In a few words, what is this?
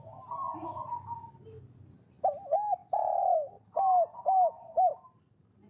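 spotted dove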